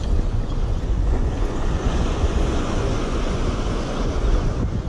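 Wind buffeting the microphone in a steady low rumble over the wash of breaking surf.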